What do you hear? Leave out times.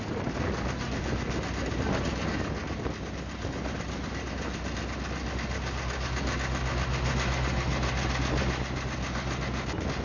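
Small tandem road roller's diesel engine running steadily as it compacts a gravel ramp.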